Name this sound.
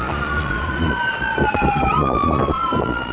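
fire engine siren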